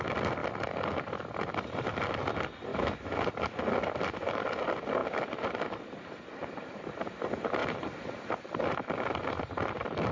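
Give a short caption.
Traffic and engine noise from inside a car moving through city traffic, with wind buffeting the microphone in uneven gusts.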